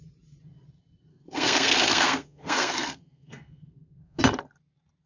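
Two noisy scrapes, each under a second, then a single sharp knock about four and a half seconds in, as a rusty steel cleaver blade is handled and set down in a plastic tub.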